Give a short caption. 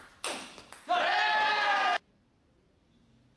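Table tennis rallies.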